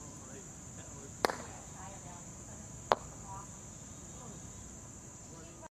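Croquet mallet striking a ball with a sharp knock a little under one and a half seconds in, followed by a second, louder knock about a second and a half later. A steady high-pitched insect drone and scattered bird chirps run underneath.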